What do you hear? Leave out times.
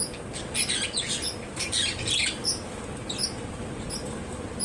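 Budgerigars chirping and chattering: quick, irregular runs of short, high calls that come and go without a break.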